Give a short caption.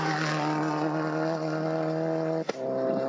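Rally car engine at high, steady revs on a gravel special stage.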